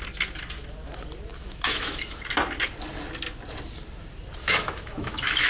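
Metal cooking pots and utensils clinking and knocking, a few sharp strikes with the loudest about two seconds in, over a steady low rumble.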